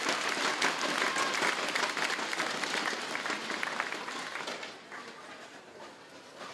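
Audience applauding a strike, dying down about four and a half seconds in.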